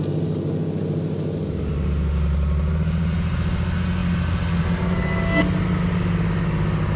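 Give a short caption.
John Deere tractor engine running steadily under load while it pulls a disc harrow through the field.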